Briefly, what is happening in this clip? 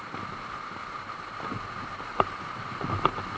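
Whitewater rushing steadily as a raft runs Blossom Bar rapid on the Rogue River at high water.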